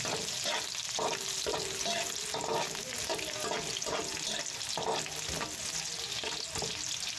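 Garlic, onion and ginger sizzling in hot oil in a wok while being stirred, with many short scraping strokes against the pan: sautéing the aromatics until golden brown.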